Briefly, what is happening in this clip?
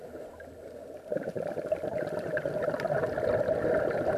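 Scuba diver's exhaled breath bubbling out of the regulator underwater, close to the camera.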